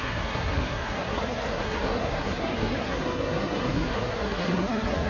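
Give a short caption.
Rough sea surf breaking over rocks and against a seawall, a steady rushing wash of waves, with wind rumbling on the microphone.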